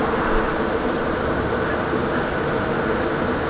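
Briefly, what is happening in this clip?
Steady outdoor background: a constant buzzing hum.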